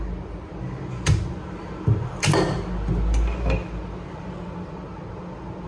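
Meat cleaver chopping through a raw cassava root onto a plastic cutting board: a few sharp knocks, the loudest two close together about two and a half seconds in, then a couple of lighter knocks.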